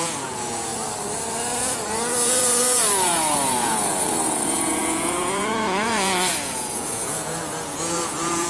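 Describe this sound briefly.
Small two-stroke petrol engine of a 1/5-scale HPI Baja RC truck revving up and down as it is driven, the pitch dropping and climbing repeatedly.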